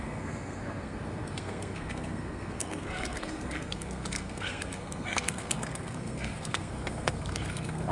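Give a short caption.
Mute swans and mallards dabbling at the water's edge.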